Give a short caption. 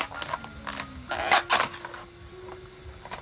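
Banana flower bracts being peeled back and snapped off by hand.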